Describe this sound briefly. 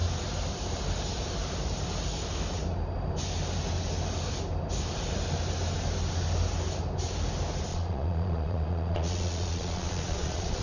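Spray gun atomizing solvent basecoat onto a truck bedside.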